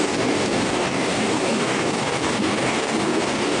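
Steady rush of running water from a jungle river, an even hiss with no breaks.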